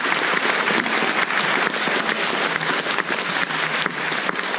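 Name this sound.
applause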